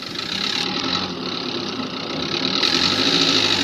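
Dacia Duster 4x4's engine running at low revs as the SUV crawls slowly over deep off-road ruts, under a steady high hiss.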